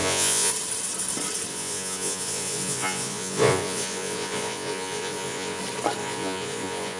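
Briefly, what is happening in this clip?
Sliced onions, carrots and turnips sizzling in oil in a stainless steel pot while a wooden spoon stirs them, with a few knocks of the spoon against the pot.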